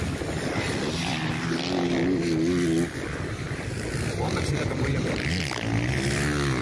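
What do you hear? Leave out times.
Motocross bike engines running on the track, their pitch rising and falling as the riders work the throttle.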